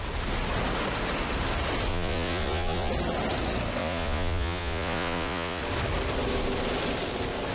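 Loud, steady rushing noise with a deep rumble, like storm wind, from a film soundtrack; it starts suddenly. Faint sustained tones join in the last few seconds.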